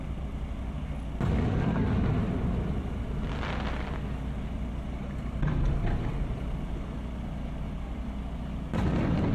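Aerial firework shells bursting: three sharp booms, about one and a half seconds in, about five and a half seconds in, and near the end, each trailing off in echo. The first is the loudest.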